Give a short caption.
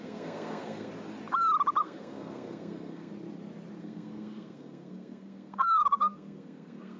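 Male zebra dove (perkutut) singing its territorial call to rivals.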